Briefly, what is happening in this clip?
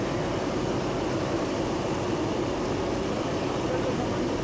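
Hot oil sizzling steadily as round patties and samosas deep-fry in large iron karahis: a dense, even noise with no breaks.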